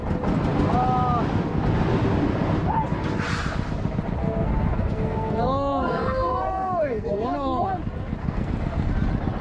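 Flute kites (sáo diều) sounding a faint steady hum overhead under heavy wind rumble on the microphone. Voices call out briefly near the start and again around the middle.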